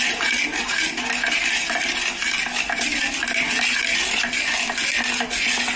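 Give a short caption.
Wooden spatula stirring milk in a metal bowl: a steady swishing of liquid with frequent small scrapes and taps against the bowl's side. The milk is being mixed until the sugar dissolves.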